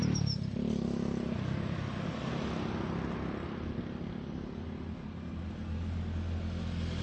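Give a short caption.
Road vehicles, cars and motorcycles, passing close by one after another, each swelling and fading, over a steady low engine rumble.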